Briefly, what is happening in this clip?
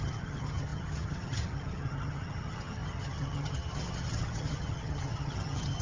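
Axial Capra RC rock crawler's electric motor giving a faint, slightly wavering high whine, with a few sharp clicks and crunches of its tyres on gravel, over a steady low rumble.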